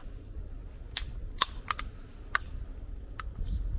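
Pull-tab of a small Georgia Emerald Mountain Blend coffee can being worked open: about six sharp clicks and snaps as the tab is lifted and the lid breaks, over a steady low rumble.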